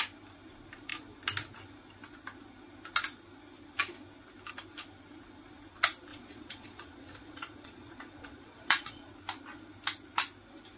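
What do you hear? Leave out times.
About a dozen sharp metallic clicks and snaps at irregular intervals as pliers tear spot-welded nickel strip tabs off the lithium-ion cells of a DeWalt power-tool battery pack, over a faint steady hum.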